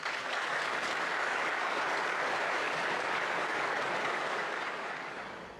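Audience applauding, starting at once, holding steady, and fading out over the last second or two.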